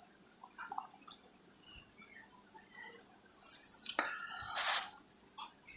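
A cricket chirping steadily in the background: a high, evenly pulsing note at about ten pulses a second. A brief soft rustle about four and a half seconds in.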